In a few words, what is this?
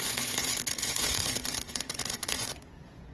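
welder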